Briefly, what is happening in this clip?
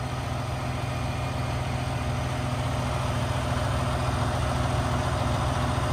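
Heavy diesel truck engine idling steadily.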